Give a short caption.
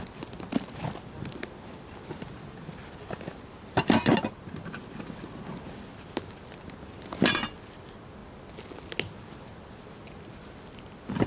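Canvas rucksack being unpacked by hand.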